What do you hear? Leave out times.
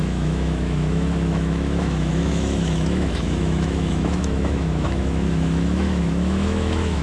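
Polaris RZR side-by-side's engine running steadily under the driver, its pitch rising and dipping a little with the throttle as it works along a rocky trail.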